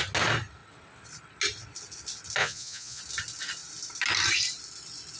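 Metal ladle and utensils knocking and scraping against a stainless steel soup pot while fish soup is stirred: two loud knocks at the start, a couple of single clinks, and a longer scrape about three and a half seconds in.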